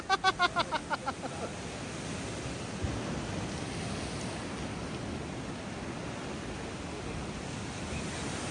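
Ocean surf washing over a rock platform, a steady wash of waves with wind buffeting the microphone. A voice sounds briefly at the start in quick rhythmic pulses.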